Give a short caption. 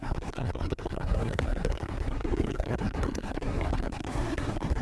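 2017 Harley-Davidson Road Glide Special's Milwaukee-Eight 107 V-twin engine running on the move, with wind and road noise.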